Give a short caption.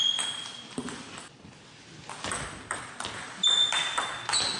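Table tennis rallies: the ball clicks off the bats and bounces on the table with short, bright pings, at a quick back-and-forth pace.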